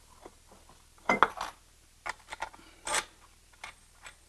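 Irregular light metallic clicks, taps and rubbing from hands fitting the drive belt onto a snowmobile's secondary clutch, with the loudest knocks about one and a half seconds in and again about three seconds in.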